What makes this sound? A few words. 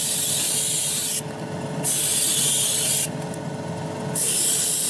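airbrush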